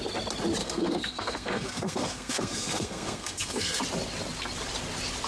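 Scattered, irregular wooden knocks and creaks of a rowing boat and its oars coming alongside a wooden landing stage.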